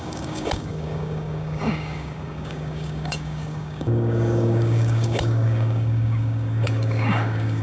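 Golf wedge striking a ball on a grass range: a sharp click about half a second in and another near five and a half seconds in, with a couple of fainter clicks between. A steady low hum runs underneath.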